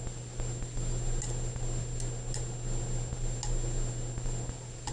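About five small sharp clicks and taps at irregular intervals over a steady low hum, with a faint steady high whine. The clicks are typical of metal electrodes and leads being handled while the arc setup is readied.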